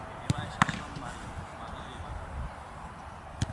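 A football being struck: three short, sharp knocks, the first two close together about half a second in and the third near the end.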